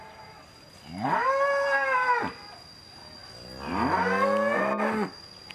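Holstein-Friesian dairy cows mooing: two long moos about a second and a half each, each rising in pitch and then held, the second lower and rougher than the first.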